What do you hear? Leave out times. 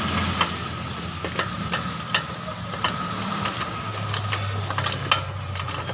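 A vehicle engine idling steadily, with scattered sharp metal clicks as a socket wrench on a long extension is worked on a bolt.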